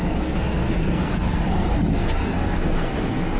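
Steady low rumble of a car's engine and tyres heard from inside the cabin as it drives slowly, with one short low sound about one and a half seconds in.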